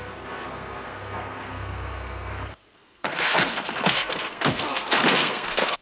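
TV-show soundtrack: a steady low hum, which cuts off for a moment just under two and a half seconds in. It is followed by a rapid run of thuds and knocks that go on to the end.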